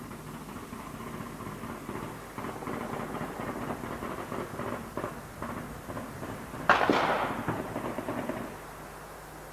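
Gunfire: a crackle of shots that builds over several seconds, with one much louder shot or blast about six and a half seconds in that rings off. It stops abruptly near the end.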